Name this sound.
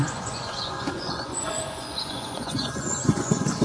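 kitten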